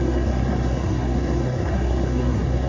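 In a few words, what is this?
forklift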